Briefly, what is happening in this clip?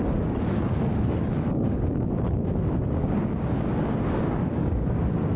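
Steady rush of wind buffeting a skier's camera microphone during a downhill run on groomed snow.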